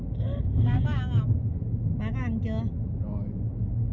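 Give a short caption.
Steady low road rumble inside a moving car's cabin, with people talking over it.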